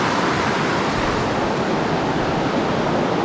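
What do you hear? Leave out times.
Creek water running over a rocky streambed, a steady rush.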